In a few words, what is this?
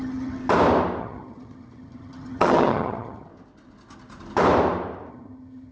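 gunshot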